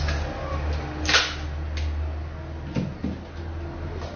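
A few sharp clicks and knocks from a phone and small tools being handled on a repair bench, the loudest about one and a half seconds in, over a steady low hum.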